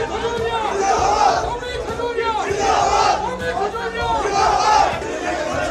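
A crowd of protesters shouting slogans together, the chant coming in repeated loud phrases about every second or so.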